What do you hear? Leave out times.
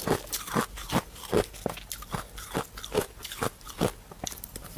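Crushed ice being chewed close to the microphone.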